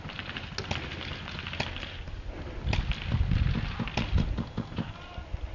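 Paintball pistols firing on the field: sharp single pops roughly a second apart, with a low rumble swelling in the middle.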